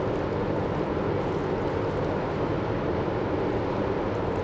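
Steady low drone of a large container ship passing, its engine and machinery running with faint steady low tones under an even rumble.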